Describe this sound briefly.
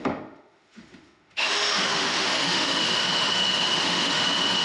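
Handheld power drill running at the top of a door frame.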